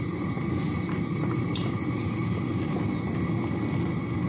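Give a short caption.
A pot of kheer (rice and milk) simmering on the stove: a steady low rumble with faint bubbling and a couple of small pops.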